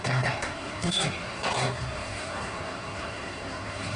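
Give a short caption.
Steel utensils clinking and knocking against a steel kadhai several times.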